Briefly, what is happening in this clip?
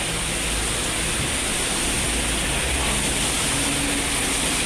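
Steady outdoor ambience: an even hiss with a thin, high, continuous tone above it.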